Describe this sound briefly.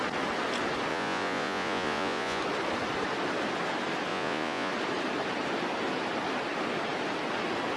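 Fast meltwater mountain stream rushing over rocks: a steady, even rush of water.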